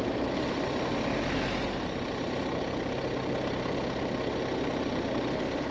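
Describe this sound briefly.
BMW GS Adventure motorcycle engine running steadily while riding along at low speed, heard from the rider's position with road and wind noise.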